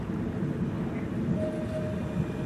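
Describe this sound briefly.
Alstom Regio Citadis tram running toward and round a curve on grassed track, a steady low rumble mixed with street traffic.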